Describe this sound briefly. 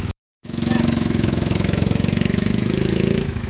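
Off-road 4x4 vehicle engines running.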